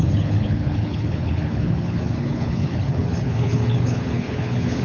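An engine running steadily nearby, a low hum whose pitch drifts slightly.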